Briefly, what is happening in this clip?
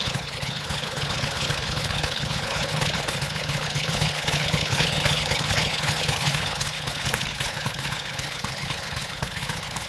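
The 1977 Harley-Davidson XLCR 1000's air-cooled Ironhead V-twin engine idling steadily with a fast, even beat.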